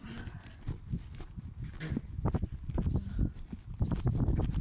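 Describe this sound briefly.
Wind buffeting and handling noise on a phone microphone carried while cycling: an uneven low rumble with scattered knocks and rattles.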